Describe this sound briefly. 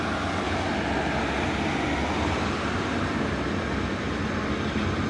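Diesel freight locomotives approaching at the head of a container train.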